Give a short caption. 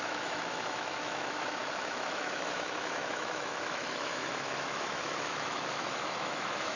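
Tractor diesel engines running hard under load.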